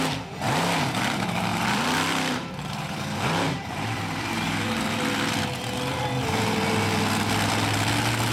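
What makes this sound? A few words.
monster truck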